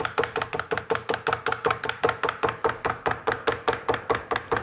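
Handheld needle-blade meat tenderizer punched rapidly into a venison steak, its blades and spring plunger clacking against a wooden cutting board in an even run of about five strokes a second.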